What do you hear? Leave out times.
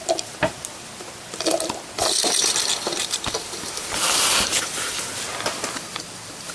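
Plastic clicking as a Lego Ninjago spinner (NRG Kai) is fitted to its launcher and launched.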